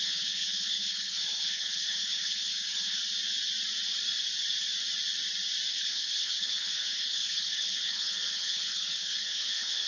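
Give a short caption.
Steady, unbroken insect chorus in the trees, an even high buzz with no rhythm.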